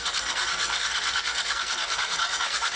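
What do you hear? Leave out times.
Fine-toothed hacksaw sawing through a bamboo cane in fast, even back-and-forth strokes, a steady rapid rasping.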